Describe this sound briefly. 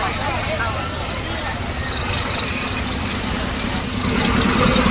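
Vehicle engines running as procession trucks move slowly past, under the chatter of a roadside crowd.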